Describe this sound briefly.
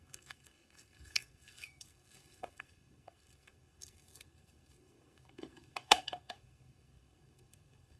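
Plastic packaging and containers handled on a tabletop: scattered light taps and rustles.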